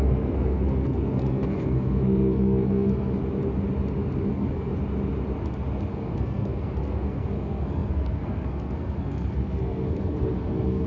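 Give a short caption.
Inside the cabin of a Bombardier Dash 8 Q400, its turboprop engines and propellers run at low power with a rumble and shifting drone.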